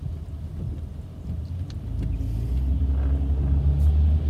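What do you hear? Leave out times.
Car cabin noise from a moving car.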